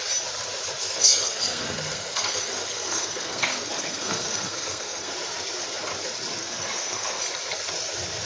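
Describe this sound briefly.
Light metal clinks and clicks of steel clutch plates being handled and slid onto a motorcycle clutch hub by hand.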